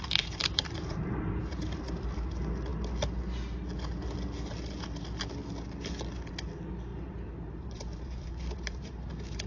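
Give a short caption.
Dwarf hamster gnawing and scrabbling at a wooden chew stick in wood-shaving and paper bedding: rapid, irregular small clicks and crunches, over a steady low hum.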